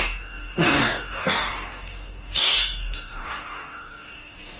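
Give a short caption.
A weightlifter's sharp, forceful breaths, hissing in and out through the mouth as he works through reps of a barbell overhead press.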